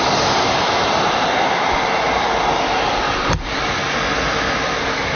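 Several hair dryers blowing together at once: a steady rush of air with a faint motor hum. There is a single sharp click about three seconds in.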